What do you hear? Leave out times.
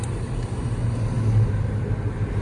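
Car cabin noise while driving: a steady low rumble of engine and tyres on the road, swelling and easing a little through the curves.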